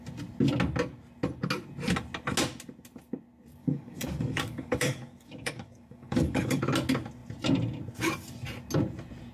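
Irregular plastic clicks, knocks and rattles as the Amana refrigerator's ceiling light and control-panel housing is pushed and pried by hand to release its clips. The loudest knock comes near the start.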